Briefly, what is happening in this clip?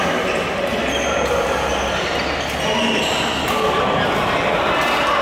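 Badminton rackets striking shuttlecocks: sharp smacks at irregular intervals, ringing in a large echoing hall, over the steady chatter of players' voices.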